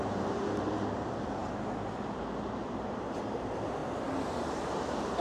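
Steady city road traffic: cars driving past on the street, with a low engine hum over tyre noise.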